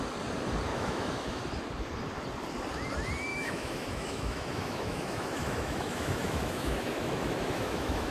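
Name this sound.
ocean waves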